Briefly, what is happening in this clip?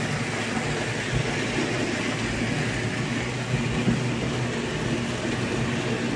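Märklin H0 model freight train running along the layout track: a steady rolling rumble of the locomotive's motor and the wagons' wheels on the rails.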